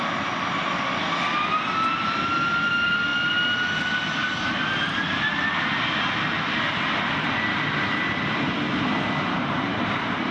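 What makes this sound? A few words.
jet engine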